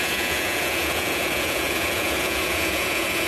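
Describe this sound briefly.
Hoover Linx cordless stick vacuum vacuuming a hard floor with its brush roll off.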